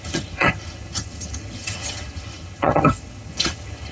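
A sharp click about half a second in, then a quick run of about four clicks near three seconds: small hard parts being handled and set down by hand on a workbench.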